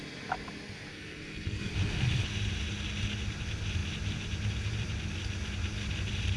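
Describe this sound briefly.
Twin outboard motors driving a boat at speed, a steady low hum mixed with wind and rushing water.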